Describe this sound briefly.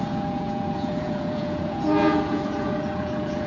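Train passing with a steady low rumble, while a steady two-note tone sounds throughout.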